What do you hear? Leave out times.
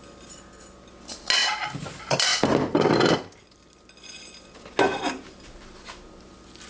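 Kitchen handling sounds: a metal spoon scraping and clinking on a platter as dry seasoning mix is spread over a raw beef roast, and the roast being moved into a slow cooker, with clatter of dishes.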